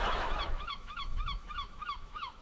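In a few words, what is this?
bird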